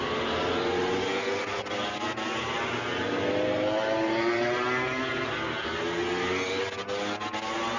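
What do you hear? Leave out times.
Racing motorcycles at full throttle, their engines climbing in pitch over and over as they accelerate through the gears, several bikes overlapping.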